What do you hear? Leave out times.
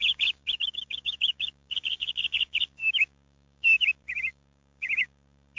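Bird chirping.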